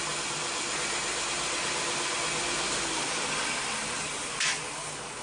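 Stationary edge belt sander running with a steady hum, then slowing down and fading over the last couple of seconds. One brief sharp click about four and a half seconds in.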